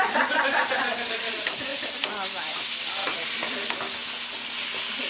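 Vegetables sizzling in a sauce in a stainless steel pan over high heat, with a wooden spoon stirring and scraping and occasional light knocks against the pan. The roux sauce is starting to thicken.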